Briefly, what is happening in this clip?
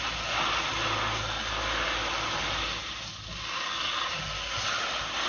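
Garden hose spray nozzle jetting water onto a plastic toy truck and wet concrete.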